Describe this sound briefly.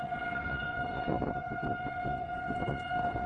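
Federal Signal 2001-SRN electromechanical warning siren sounding a steady single-tone alert at full speed for its scheduled test. Its tone swells and fades slowly as the rotating horn turns.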